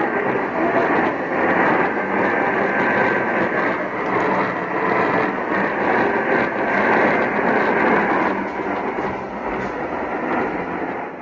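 AM radio tuned to a distant station at 840 kHz, giving a steady hiss of static confined to the radio's narrow, muffled audio band, with faint steady tones underneath. It cuts off suddenly at the end.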